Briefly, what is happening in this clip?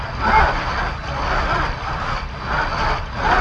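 Hexapod (six-degree-of-freedom) motion platform of a closed flight simulator working.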